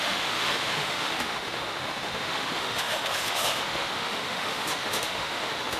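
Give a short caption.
Heavy rain pelting a tent's fabric, a steady dense patter.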